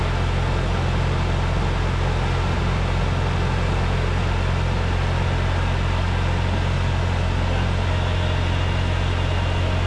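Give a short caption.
A steady low rumble that does not change.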